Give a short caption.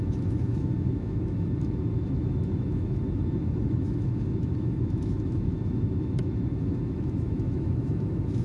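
Boeing 757-200 cabin noise in flight: the steady, even rumble of the engines and the airflow past the fuselage, heard from inside the cabin, with a faint high whine above it.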